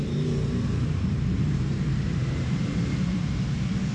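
Ducati Panigale 1299 S's 1285 cc Superquadro L-twin engine idling steadily.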